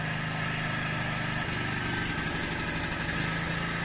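Briggs & Stratton engine of a Cub Cadet XT1 Enduro riding mower running steadily just after a cold start, on choke with the throttle at full.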